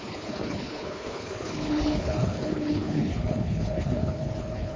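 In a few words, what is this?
backhoe loader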